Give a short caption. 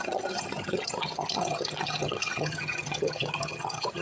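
Warm water poured from a thermos flask into an empty plastic bottle: a few small clicks.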